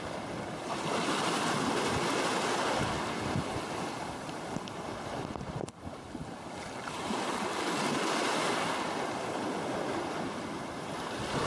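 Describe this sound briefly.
Sea waves washing in.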